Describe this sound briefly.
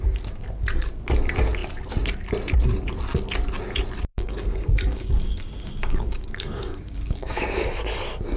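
Close-miked eating of mutton curry and rice by hand: wet chewing and lip-smacking mixed with the squish of fingers working rice and curry on a steel plate.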